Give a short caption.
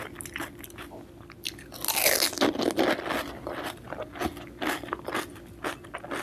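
Close-miked crunching and chewing of pani puri: crisp hollow puris bitten whole, with several loud crunching bites between stretches of crackly chewing.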